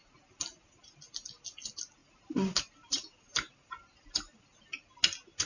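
Wooden chopsticks clicking and tapping against a plate and a small glass cup while picking up food: a scatter of irregular light clicks, one of them fuller about halfway through.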